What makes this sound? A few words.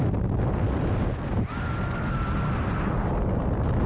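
wind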